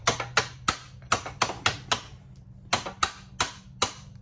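Hammer tapping a long bolt out of a 1994 Kawasaki KX80 dirt bike's frame: a quick series of sharp metal-on-metal strikes, about three a second, with a short pause about halfway through.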